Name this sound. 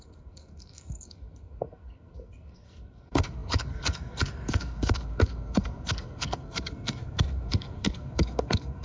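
mortar and pestle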